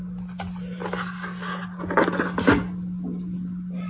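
Handling noise of a cardboard gift box and its plastic tray as a cordless body trimmer is lifted out: soft rustling and scraping, a small click about half a second in and a sharp click near the end, the loudest sound.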